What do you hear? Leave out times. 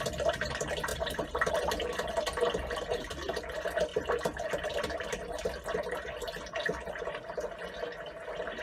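Water from a caravan tap supplied by a 12 V water pump, spurting in pulses with rapid clicking while the pump's pressure switch is uncalibrated.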